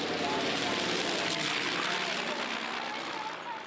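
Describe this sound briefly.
Propeller warplane flying past.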